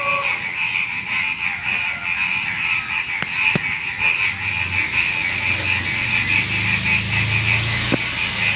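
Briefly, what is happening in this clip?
Dense chorus of many frogs croaking, a continuous rapid pulsing, over a steady high trill of crickets.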